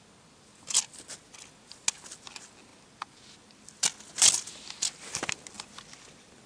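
Irregular rustling and crisp taps as a cat leaps and swats at a dangling feather wand toy, with the loudest bursts about half a second in and again around four seconds in.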